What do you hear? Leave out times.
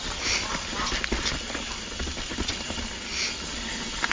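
Mountain bike rattling over a rough trail: many irregular clicks and knocks of the bike and tyres over rocks and roots, over a steady low rumble.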